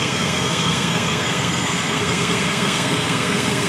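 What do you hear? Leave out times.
Medical helicopter's turbine engines winding up on the pad, a steady rushing whine that slowly rises in pitch and grows louder as the rotor turns.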